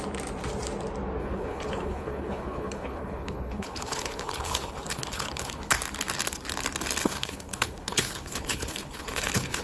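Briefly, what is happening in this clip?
Clear plastic packaging bags crinkling and rustling as hands handle them, with short clicks and taps throughout.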